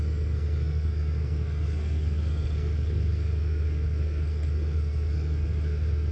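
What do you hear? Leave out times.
Steady low drone of a standing passenger train's diesel engine running at idle.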